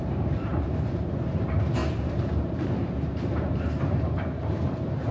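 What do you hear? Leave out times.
Metro-station escalator running: a steady mechanical rumble from the moving steps and drive, with scattered clicks and clacks.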